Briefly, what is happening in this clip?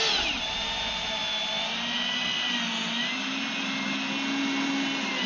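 Cordless drill driving a screw into a wooden frame.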